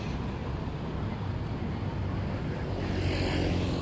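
Street traffic: a steady low rumble of road noise, with a vehicle engine passing close and loudest about two and a half to three and a half seconds in.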